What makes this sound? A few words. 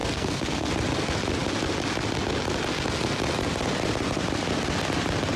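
fireworks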